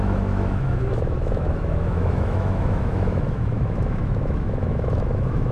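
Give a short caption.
Honda SH125i scooter's single-cylinder 125 cc four-stroke engine running steadily under way, a continuous fast-pulsing drone.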